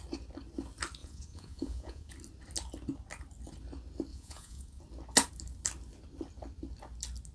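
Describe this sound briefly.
Close-miked eating of saucy barbecue pork ribs: wet chewing and biting as meat is pulled off the bone, full of sharp sticky clicks and smacks, with a few louder snaps of biting.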